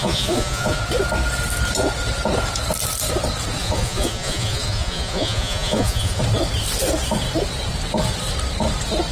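Chickens clucking faintly, a run of short, irregular soft clucks.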